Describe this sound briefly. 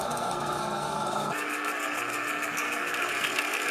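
Lagun vertical milling machine running steadily while its cutter takes a light 20-thousandths facing pass.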